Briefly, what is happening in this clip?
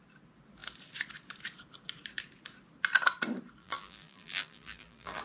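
Hands squishing and stretching clear slime, making sticky clicks and pops.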